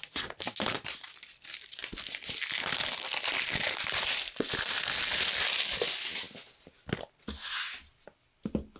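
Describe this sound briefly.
Plastic shrink-wrap being torn off a cardboard phone box by its pull tab and crinkled in the hands.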